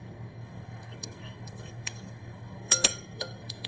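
Metal spoon scraping yogurt out of a ceramic cup and tapping it against a glass mixing bowl: light scattered clicks, then two sharp clinks about three seconds in.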